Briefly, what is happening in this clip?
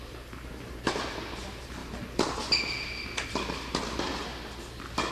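Tennis rally.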